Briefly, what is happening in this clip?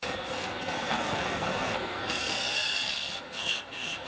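Wood lathe turning a large layered wooden blank while a hand-held turning tool cuts into it: a continuous rasping scrape, broken by many short gaps as the tool comes off the wood.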